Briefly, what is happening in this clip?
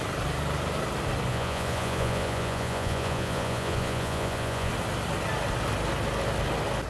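Engine-driven rice thresher running steadily under load as rice stalks are fed into it: a continuous low engine drone under a dense mechanical whir.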